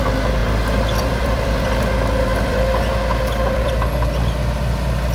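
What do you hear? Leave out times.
Small crawler bulldozer's diesel engine running steadily and continuously close by.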